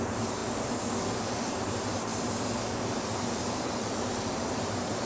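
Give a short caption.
Compressed air hissing steadily through a gravity-feed spray gun as base-coat paint is sprayed onto a truck cab, over the constant rush of the paint booth's air flow.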